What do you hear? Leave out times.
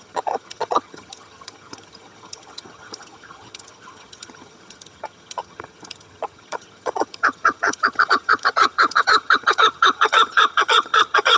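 Chukar partridge calling: two long bouts of rapid repeated clucking notes.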